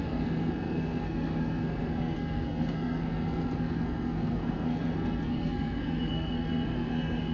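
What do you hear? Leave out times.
Airbus A321-200 jet engines at climb power, heard from inside the cabin by the wing: a steady, loud rumble with a constant low hum.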